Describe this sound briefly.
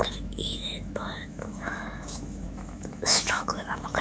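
Close-up ASMR whispering, broken by scattered short clicks and taps as a cardboard chocolate box is handled.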